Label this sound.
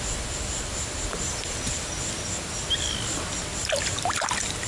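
water splash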